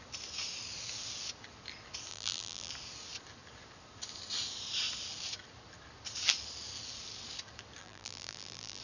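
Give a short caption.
Aerosol spray can of clear satin lacquer hissing as it sprays, in repeated bursts with short pauses.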